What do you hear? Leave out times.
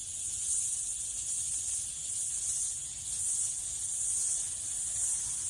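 Steady high-pitched hiss, like an insect chorus.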